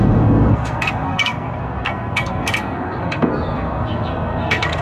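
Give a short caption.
Irregular light metallic clicks and clinks of a screwdriver and wrench working a bolt and nut through the steel rail of a bike rack as it is tightened.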